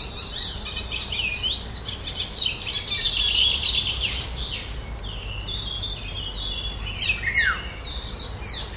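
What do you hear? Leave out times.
Several songbirds singing at once, a busy mix of chirps, trills and whistled phrases, with a sharp downward-sliding note now and then.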